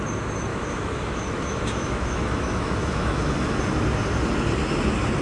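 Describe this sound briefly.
Highway traffic noise from trucks.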